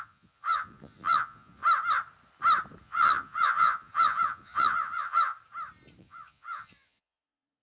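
Crows cawing: a long run of about seventeen harsh caws, two or three a second, some in quick pairs. It cuts off abruptly about seven seconds in.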